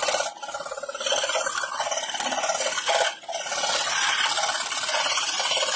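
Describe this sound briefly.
Scroll saw running, its fine reciprocating blade cutting thin plywood in fretwork with a steady rasping buzz. The sawing sound dips briefly now and then.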